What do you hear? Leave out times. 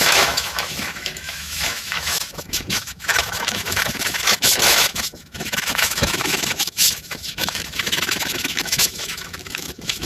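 Scissors cutting a paper sewing pattern, with the sheets of pattern paper rustling and crinkling as they are handled and turned.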